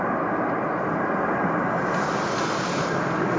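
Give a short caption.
Airbus A319 jet engines on a landing approach, a steady rushing noise growing slowly louder as the airliner comes closer.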